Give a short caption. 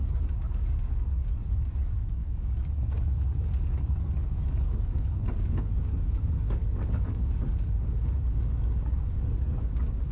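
Volkswagen Kombi van driving along a rough dirt road, heard from inside the cab: a steady low rumble of engine and tyres on the unpaved surface, with a few light knocks and rattles.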